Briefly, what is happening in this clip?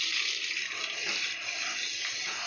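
Butter sizzling as it drops into hot oil in a non-stick wok. The hiss starts sharply.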